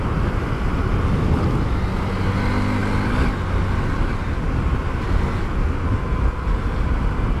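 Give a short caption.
Small single-cylinder dual-purpose motorcycle running under way on the road, heard from the rider's position with steady road and wind noise; the engine note rises and falls briefly a few times.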